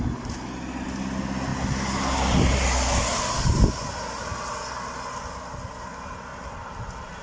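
A car passing on a wet road: engine hum and tyre hiss swell to a peak about two and a half seconds in, then fade as it drives away. A single thump about three and a half seconds in.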